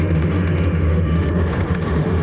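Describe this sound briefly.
Steady low rumble of wind and vibration on a GoPro Hero 2 mounted on a moving mountain bike, with tyre and frame rattle over dirt trail.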